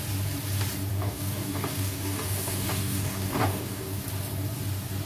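Udon noodles, shredded cabbage and carrot sizzling in a stone-coated wok while a spatula stirs and tosses them, with a few scrapes of the spatula against the pan. A steady low hum runs underneath.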